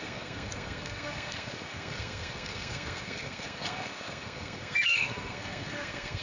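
An Australian cattle dog (blue heeler) puppy gives one short, high-pitched yelp about four and a half seconds in, over a faint steady background hiss.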